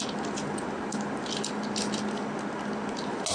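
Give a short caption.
Fingers pressing on and handling the hard plastic body of a Tamiya Mini 4WD car, giving scattered light clicks and scratches.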